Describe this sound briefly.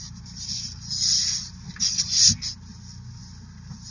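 Car engine idling, heard from inside the cabin as a steady low hum.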